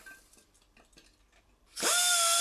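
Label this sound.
die grinder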